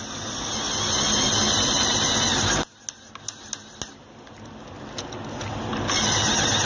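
A LEGO Power Functions medium motor drives 3D-printed screw gears to slide the backhoe's rear arm. It runs in two spells, each growing louder and cutting off suddenly, with a few sharp clicks between them. The slide runs stiffly, which the builder puts down to drag from the pneumatic hoses crowded around it.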